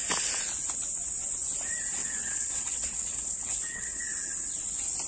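A steady, high-pitched drone of insects, with two faint short calls about one and a half and three and a half seconds in.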